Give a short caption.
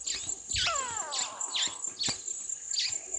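African bush ambience: a steady high insect drone.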